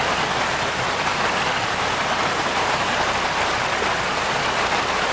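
Steady rushing of a turbulent river.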